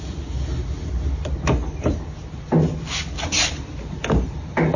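Metal knocks and short scrapes from the field housing of a 1952 Chevy truck starter motor being worked down over its armature by hand: a few irregular sharp clunks, loudest around three and four seconds in, over a low steady hum.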